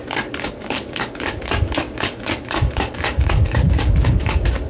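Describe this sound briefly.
A deck of oracle cards being shuffled by hand.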